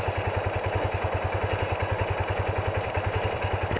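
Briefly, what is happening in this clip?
Polaris side-by-side's engine idling: a steady low running sound with an even, rapid pulse.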